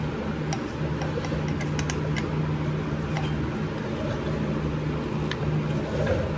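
A steady machine hum with a low tone, with a few faint clicks and taps as hands handle the speed sensor's wiring and connector on the motorcycle.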